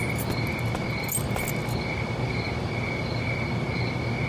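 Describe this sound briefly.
Crickets trilling steadily as night ambience.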